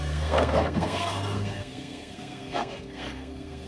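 Subaru Forester XT crawling over plastic traction boards and rock: the engine pulls low for about the first two seconds while the tyres scrape and grind over the boards and rock. A single sharp knock sounds about three seconds in.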